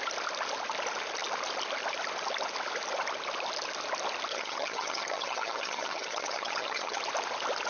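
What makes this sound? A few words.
animal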